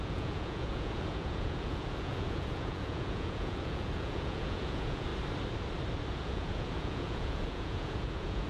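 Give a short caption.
Steady onshore wind buffeting the microphone, mixed with the wash of breaking surf.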